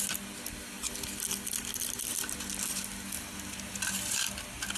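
Small plastic clicks and ticks from a VHS cassette's tape reels and opened plastic shell being handled and turned by hand, scattered and irregular, over a steady low hum.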